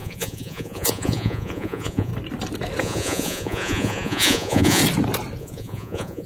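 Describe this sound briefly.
Slurping plain wheat noodles (Xinjiang banmian) off chopsticks: a series of wet sucking slurps.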